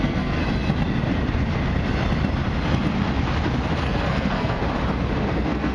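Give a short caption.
A long freight train's cars rolling past, wheels clattering steadily on the rails.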